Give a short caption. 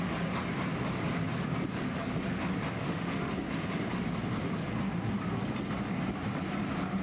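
Passenger train running steadily along the track, a continuous rumble of wheels on rails.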